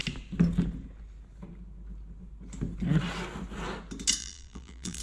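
Socket wrench tightening soft-metal screws into a diesel bunk heater's housing to seal its gasket: scraping and rubbing of the tool and screws, with a few sharp clicks.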